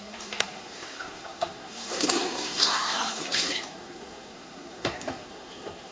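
Kitchen tap running into a stainless-steel sink for about two seconds, starting about one and a half seconds in, with a few light knocks before and after.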